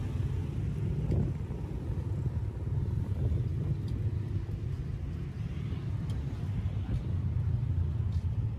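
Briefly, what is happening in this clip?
Street traffic: a steady low rumble of passing road vehicles.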